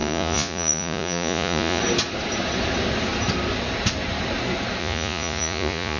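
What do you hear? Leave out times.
A GWR 4575-class 2-6-2 tank steam locomotive, No. 5542, running past and drawing away with its coaches. The coaches roll by behind it, with uneven clicks of the wheels over rail joints.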